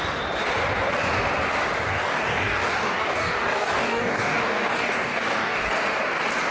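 Spectators clapping and cheering in a sports hall, a steady din of applause.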